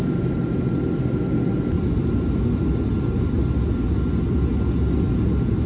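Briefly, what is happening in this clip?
Jet airliner cabin noise at a window seat beside the engine during the final descent: a steady dense rumble with a thin constant whine.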